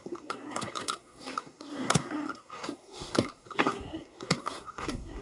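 Footsteps crunching on a dry, gritty dirt trail, an irregular series of short steps. A low rumble comes in near the end.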